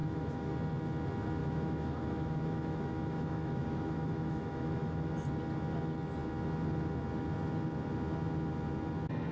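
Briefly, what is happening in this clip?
Jet airliner's engines heard from inside the cabin during the climb after take-off: a steady drone carrying several held tones over a broad rush.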